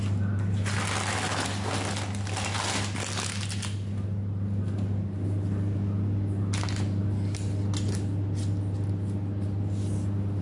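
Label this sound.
parchment paper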